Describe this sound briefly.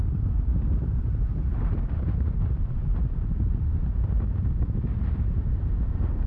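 Loud, steady wind buffeting on the microphone, a dense low rumble without pause.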